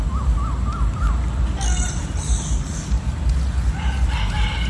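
Steady wind rumble on the microphone, with birds calling over it: a short run of quick warbling notes at the start, then two harsh, crow-like calls about two seconds in.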